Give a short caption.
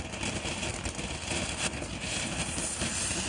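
Small fountain firework spraying sparks with a steady loud hiss, broken by a few sharp pops.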